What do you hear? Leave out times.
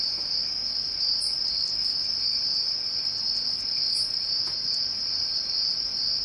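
Steady high-pitched chirring of crickets.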